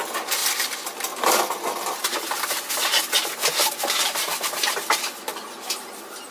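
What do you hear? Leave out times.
Someone handling cloth on a wire rack close to the microphone: rustling with many light clicks and knocks.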